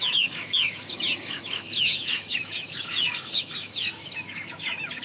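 A flock of purple martins calling: many short, falling chirps overlapping, several a second.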